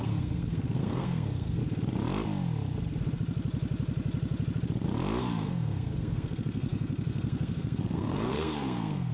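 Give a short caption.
1988 Honda VTZ250's V-twin engine running through an aftermarket slip-on muffler, blipped repeatedly from idle in short revs.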